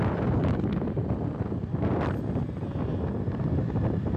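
Wind buffeting a phone's microphone: a loud, rumbling noise with two stronger surges, about a third of half a second in and about one and a half seconds in.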